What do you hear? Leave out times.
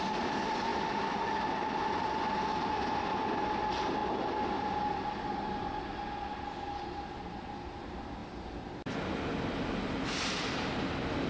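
Berlin U-Bahn GI-class ("Gisela") small-profile train pulling out of an underground station: rumbling wheels and a motor whine that rises in pitch as it accelerates, levels off, and fades as the train leaves.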